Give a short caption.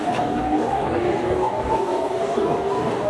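Electric commuter train moving on the platform track.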